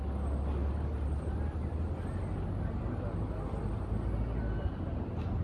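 Steady low rumble of a car moving slowly through busy city-street traffic, with a wash of street noise and faint voices.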